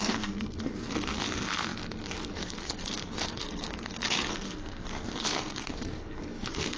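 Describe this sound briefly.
Shiny foil trading-card pack wrappers crinkling and being torn open by hand: irregular crackling with several sharp rips.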